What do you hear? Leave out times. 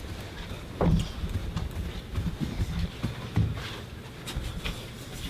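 Bumps, knocks and footsteps of a mattress being carried up a flight of stairs.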